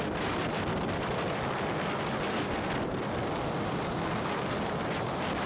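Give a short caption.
Wind rushing over the microphone of a camera on a moving bicycle.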